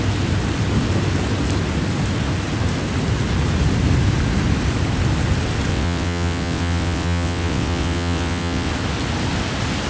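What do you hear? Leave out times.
Heavy rain falling in a thunderstorm over a steady low rumble from a passing double-stack freight train.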